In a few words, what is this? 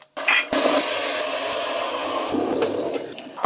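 running water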